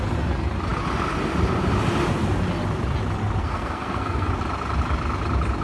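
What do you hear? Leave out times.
Scania P270 fire engines' diesel engines idling with a steady low rumble.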